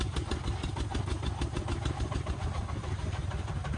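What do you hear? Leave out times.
The single-cylinder 24 hp diesel engine of a công nông three-wheeled farm truck chugging steadily under load, a fast, even train of exhaust pulses, as the truck hauls a full bed of sand.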